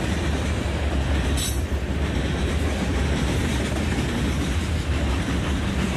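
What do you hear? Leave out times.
BNSF freight locomotive's multi-chime horn sounding.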